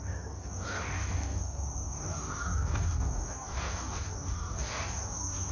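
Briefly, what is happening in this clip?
Insects droning steadily in the scrub, one high thin tone that does not change, with a low rumble underneath.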